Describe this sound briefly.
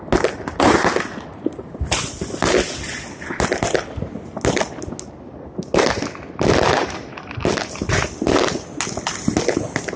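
Fireworks going off.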